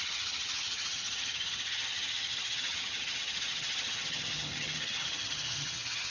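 Pressure cooker at pressure on a gas burner: a steady steam hiss from the weighted valve, with a fine, rapid rattle.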